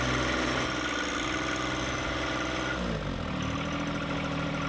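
John Deere 1025R compact tractor's three-cylinder diesel engine running steadily; about three seconds in its speed drops and it settles at a lower, even note.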